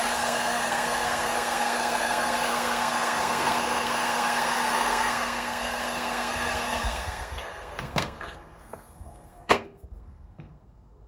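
A VonHaus electric heat gun blows steadily with a low hum, heating an aluminium pedal body to free a seized steel bolt. About seven seconds in it is switched off and dies away, and a few sharp clicks and knocks follow.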